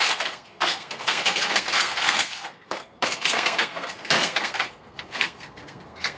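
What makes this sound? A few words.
aluminum scrap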